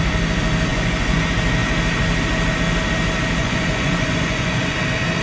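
Helicopter running steadily, a constant engine whine with a fast rotor pulse beneath it.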